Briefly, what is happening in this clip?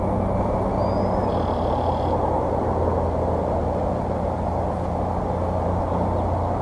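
Steady outdoor background rumble picked up by the eagle nest-cam microphone, like distant traffic or wind, with a few faint short high chirps from birds near the nest.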